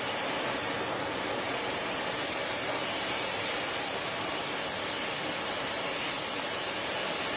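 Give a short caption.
Homemade forced-air barrel wood stove running at full blast: a loud, steady rush of blown air and fire with a faint high whine on top.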